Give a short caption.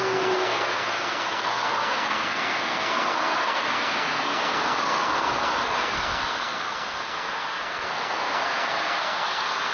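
Twin jet engines of an Airbus A320-family airliner running on the ground, a steady noise that slowly swells and fades.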